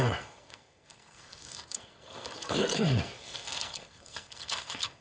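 Bible pages being leafed through on a pulpit: two louder papery flips, one at the start and one about three seconds in, with softer rustling between.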